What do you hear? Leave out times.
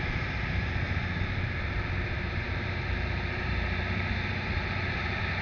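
Passenger ship under way, with water rushing along its hull and wind on the deck, over a steady low hum. The noise holds even throughout.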